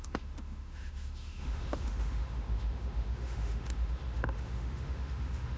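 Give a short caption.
Kitchen knife slicing raw pork on a wooden cutting board, with a few sharp taps of the blade on the board.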